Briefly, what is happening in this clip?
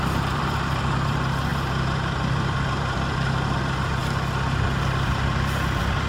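2014 Kubota M108S tractor's diesel engine idling steadily.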